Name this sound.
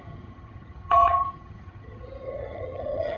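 DTMF tone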